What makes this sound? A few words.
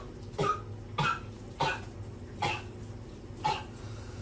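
cough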